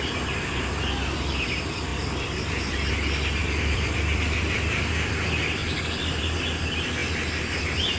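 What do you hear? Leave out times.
Outdoor woodland ambience: many small birds and insects chirping together in a dense, continuous chatter over a steady low hum.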